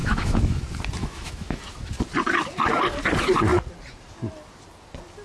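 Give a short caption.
Jack Russell terrier vocalising as it chases and noses a soccer ball across grass.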